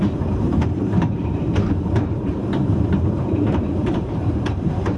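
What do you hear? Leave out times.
Narrow-gauge railway coach running along the track: a steady rumble with irregular clicks and knocks from the wheels on the rails.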